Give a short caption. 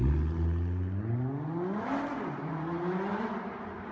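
BMW G82 M4's twin-turbo 3.0-litre S58 inline-six, breathing through a Stage 2 Underground Exhaust valved exhaust, revved repeatedly while standing still.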